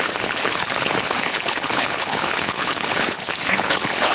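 Steady rain pattering densely on the ground and surfaces around, with a brief pitched sound near the end.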